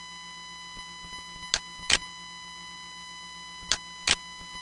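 Computer mouse button clicking: two pairs of sharp clicks, the clicks in each pair about a third of a second apart, over a faint steady high whine.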